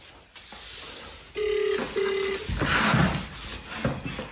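Mobile phone on speakerphone playing the ringback tone of an outgoing call: one double ring about one and a half seconds in, the call still unanswered. About three seconds in comes a loud muffled rustling noise, the loudest sound here.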